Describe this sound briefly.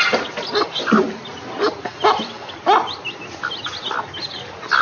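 Chickens calling.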